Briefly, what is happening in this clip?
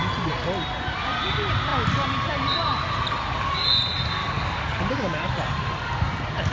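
Busy gymnasium with hardwood courts: many voices chattering at once and volleyballs bouncing on the floor. A few short, high steady tones cut through.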